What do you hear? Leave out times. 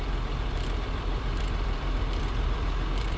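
Heavy truck's diesel engine idling steadily, with a faint constant whine over the low drone.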